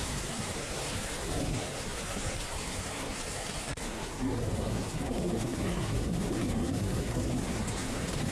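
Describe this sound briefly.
Steady rain falling on wet ground.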